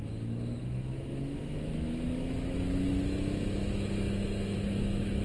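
BMW E46 M3's S54 straight-six on its standard exhaust, accelerating as the car drives into a tunnel. The engine note rises for about three and a half seconds, dips a little, then holds steady.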